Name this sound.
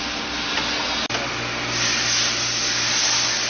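printing machine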